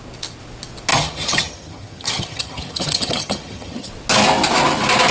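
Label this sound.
baking tray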